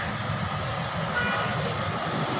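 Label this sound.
background rumble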